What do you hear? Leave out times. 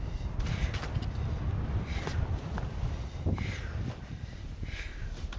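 Wind buffeting an action camera's microphone during a downhill ski run, a loud low rumble that swells and eases, with skis scraping through tracked-up snow on the turns.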